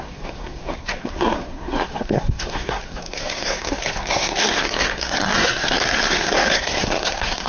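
Chewing and crunching a bite of crispy fried chicken close to the microphone. From about three and a half seconds in, a thin plastic bag of sticky rice crinkles as it is opened and handled.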